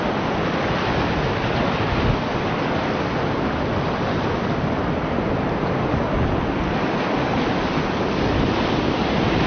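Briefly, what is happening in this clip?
Whitewater rapids rushing and churning around a kayak running through them, heard close from the boat, with wind buffeting the microphone.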